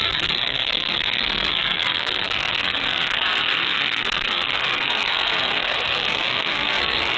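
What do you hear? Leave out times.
Easy Star RC model plane's electric pusher motor and propeller, heard with air rushing over the onboard camera's microphone as a loud, steady rush in flight.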